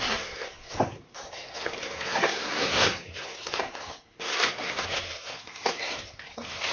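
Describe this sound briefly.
Plastic courier mailer bag crinkling and rustling as it is handled and opened and a boxed bathroom scale is pulled out of it.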